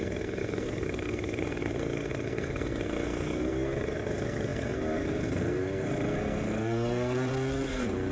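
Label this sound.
motorcycle engine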